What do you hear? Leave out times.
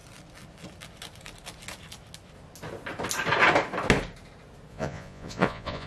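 Kitchen handling sounds: scattered light knocks and clinks of dishes and glass.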